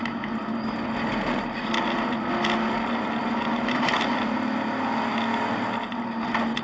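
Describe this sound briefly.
Off-road rally car heard from inside the cockpit while driven along a rough dirt track: the engine runs steadily under load amid constant rattling, clatter and knocks from the car on the rough ground.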